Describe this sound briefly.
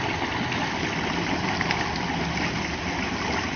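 Shallow rocky creek running steadily, water trickling over stones and splashing down a plastic slide laid in the current.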